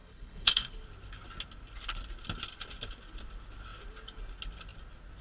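Hands working a fishing landing net: a sharp click about half a second in, then an irregular run of light clicks, taps and rattles as hook and fish are worked loose from the net's mesh.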